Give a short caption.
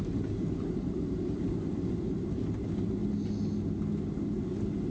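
Steady low rumble inside the cabin of a Boeing 737-300, from its CFM56-3 engines and airflow.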